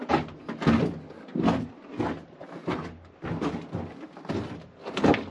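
Footsteps of a person walking along a mine tunnel, one sharp step about every two-thirds of a second.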